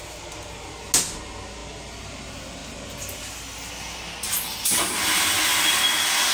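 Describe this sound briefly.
Long Island Rail Road M9 railcar toilet flushing.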